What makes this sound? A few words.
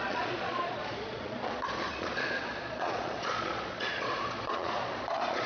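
pickleball paddle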